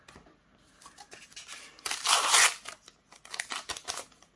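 Foil trading-card booster pack being handled and torn open. A loud crinkling rip comes about two seconds in, followed by a run of short crackles.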